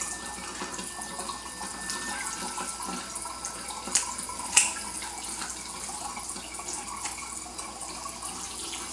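Kitchen tap running, water spraying into the sink over a whole fish, with two sharp snips about halfway through as kitchen shears cut away the gills.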